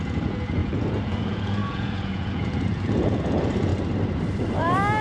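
Royal Enfield motorcycle engine running steadily. Near the end comes a long high-pitched call that rises, holds and falls away.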